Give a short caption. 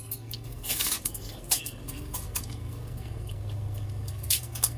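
Crisp fuchka (pani puri) shells cracking and crunching as they are poked open, filled from a bowl and bitten, heard as irregular sharp clicks and crackles, some in quick clusters. A low steady hum runs underneath.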